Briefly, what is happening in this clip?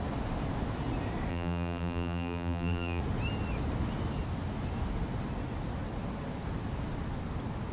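Steady rushing wind noise from fast, low flight.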